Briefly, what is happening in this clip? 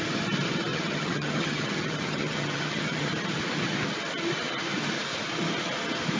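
Tracked excavator's diesel engine running steadily while it works the bucket over loose soil.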